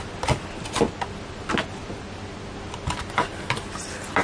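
Light, irregular taps and clicks of card stock being handled and pressed together, about ten short knocks spread unevenly, with a pair close together near the end.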